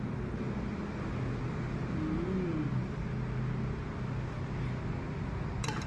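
Steady road traffic with a low engine hum running throughout. About five and a half seconds in come a few quick clinks of a spoon against a soup bowl.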